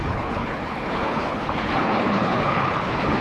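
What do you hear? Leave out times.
Jet engines of a Boeing 787 airliner at takeoff thrust through the takeoff roll and climb-out.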